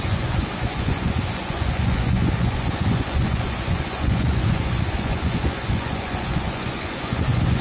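Servo motors of a six-axis desktop robot arm running in short spells as the arm turns, over a steady hiss.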